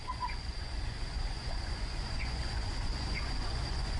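Birds chirping, a few short scattered calls, over a steady high-pitched tone and a low rumble.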